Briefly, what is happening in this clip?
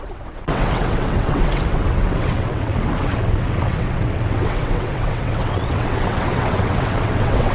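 Water and wind noise from shallow surf, with wind rumbling on the microphone.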